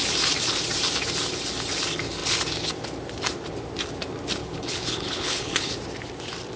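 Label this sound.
plastic gloves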